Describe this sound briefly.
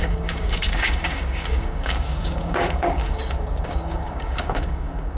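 Paper banknotes and a vellum cash envelope being handled.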